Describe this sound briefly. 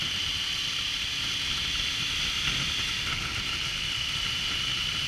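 Triumph Tiger 900 motorcycle being ridden at a steady pace: its three-cylinder engine runs under a continuous low rush of wind and road noise.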